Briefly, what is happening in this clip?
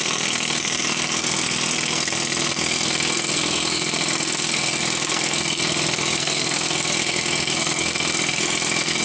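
Stuart 10H model steam engine running fast and steady on compressed air, its exhaust beats and a strong hiss of escaping air. The engine is being run in with freshly set valve timing, which is slightly retarded.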